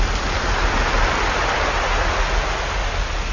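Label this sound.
noise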